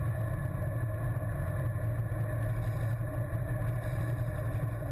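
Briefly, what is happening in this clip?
Loud, steady rush of wind and road noise on the microphone of a camera riding along on a road bicycle at speed.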